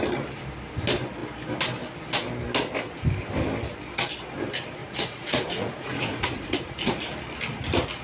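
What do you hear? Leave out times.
Two Beyblade spinning tops battling in a plastic stadium.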